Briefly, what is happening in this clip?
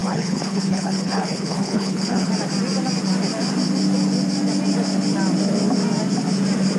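Cicadas buzzing steadily in the trees, a high, finely pulsing drone, over a low steady hum and faint voices of people around.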